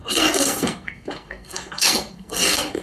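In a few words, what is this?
slurping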